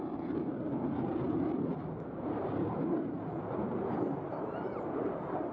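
Saab Gripen fighter jet's single engine, a loud, steady rumbling roar as the jet flies past.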